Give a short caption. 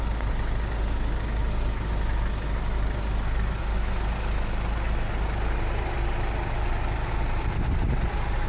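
Vinamotor light truck's Hyundai engine idling steadily, with a low, even rumble heard from inside the cab.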